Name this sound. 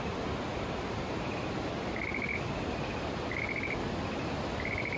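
animal call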